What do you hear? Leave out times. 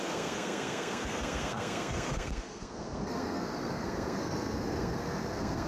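Steady rushing of river water, mixed with wind noise on the microphone.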